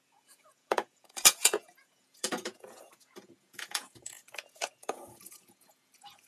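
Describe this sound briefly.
Scattered clicks and knocks of chunks of beetroot and banana going into a glass blender jug.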